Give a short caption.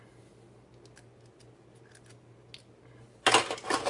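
Small metal reloading parts handled on the bench: a few faint ticks.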